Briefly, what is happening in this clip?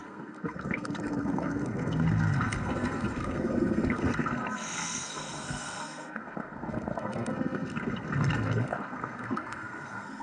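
Scuba regulator breathing heard underwater.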